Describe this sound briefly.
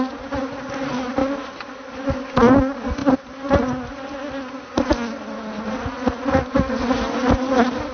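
Many honeybees buzzing around an open hive: a steady, dense hum with its pitch wavering slightly as bees pass close. Scattered short knocks and bumps run through it.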